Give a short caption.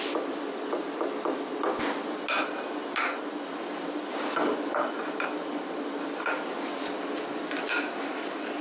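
Scattered light taps and clicks of food being set down on a wooden serving board.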